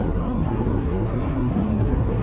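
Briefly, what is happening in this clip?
Car driving along: a steady rumble of tyre and wind noise with no rise or fall.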